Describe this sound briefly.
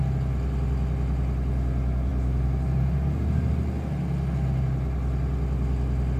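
Diesel engine running at a steady throttle, heard from inside the cab.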